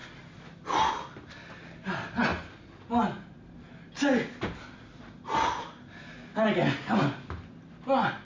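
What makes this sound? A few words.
breathing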